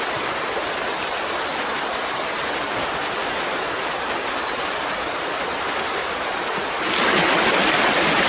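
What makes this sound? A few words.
stream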